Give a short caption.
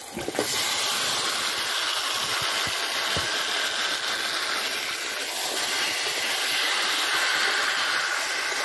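Marinated chicken pieces sizzling as they fry in hot oil and spice paste in a metal kadai, stirred with a spatula that scrapes and clicks against the pan.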